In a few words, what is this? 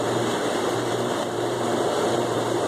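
motor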